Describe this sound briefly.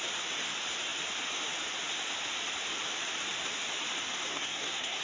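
Fast river rapids rushing over boulders: a steady, even noise of white water that does not change throughout.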